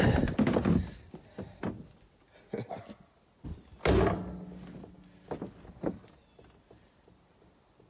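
Junk and scrap items being handled and dropped: a run of hard thunks and small knocks. The loudest comes about four seconds in and has a short ringing tail.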